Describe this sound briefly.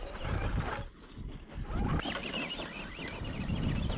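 Wind buffeting an action camera's microphone with a heavy, uneven rumble, over the wavering high whine of an electric RC truck driving on dirt.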